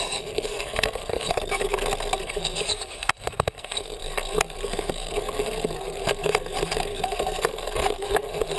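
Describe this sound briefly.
Mountain bike rolling fast down a dirt trail: a steady rush of tyre and wind noise on a handlebar-mounted camera, with frequent small rattles and clicks from the bike over the rough ground.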